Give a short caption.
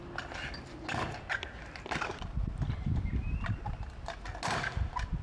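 Freestyle kick scooter on concrete paving: wheels rolling with a rumble and clatter, and several sharp clacks as the deck and wheels hit the ground on tricks and landings.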